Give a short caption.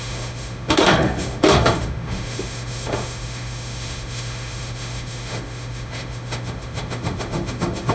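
Wet microfiber cloth rubbing across an enamel stove top.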